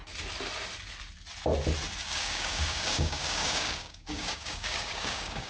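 Tissue paper rustling and crinkling as it is handled and pulled out of a cardboard box, with a sharp thump a little under two seconds in and a softer knock about a second later.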